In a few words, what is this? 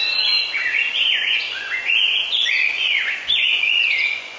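birds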